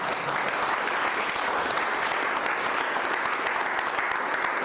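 Audience applauding: many hands clapping together in a steady, even patter.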